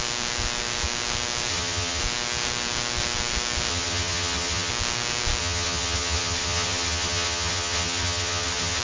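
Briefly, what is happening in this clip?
Steady electrical hum with many overtones, unchanging in pitch and level, over faint hiss.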